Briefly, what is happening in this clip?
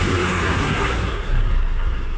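Land Rover Defender engine pulling steadily under Low Traction Launch as the SUV claws its way out of deep mud ruts it was stuck in, with wet mud churning and spraying from the tyres. A rushing noise swells and fades several times over the engine's low hum.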